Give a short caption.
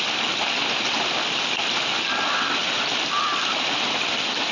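Steady rain falling on leafy foliage, an even hiss.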